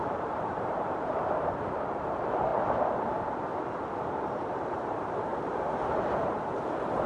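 Blizzard wind blowing hard and steadily in a dense rush, with a low howl that swells briefly about two and a half seconds in.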